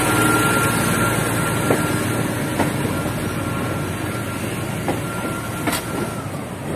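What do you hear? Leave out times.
KRDI diesel multiple unit rolling past at close range, a steady rumble of wheels and running gear.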